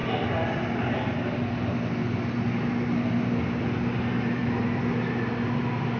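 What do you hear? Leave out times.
Steady hum and roar of a glassblowing studio's gas-fired furnaces and ventilation fans.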